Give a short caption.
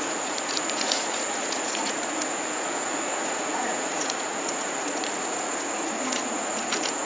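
Thin plastic bag being twisted and knotted by hand: faint scattered crinkles and small clicks over a steady background hiss with a thin high whine.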